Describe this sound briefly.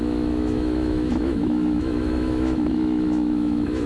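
Sport motorcycle with an aftermarket SC Project exhaust canister running at steady cruising speed. It gives a loud, steady exhaust note that wavers slightly in pitch a few times with small throttle changes.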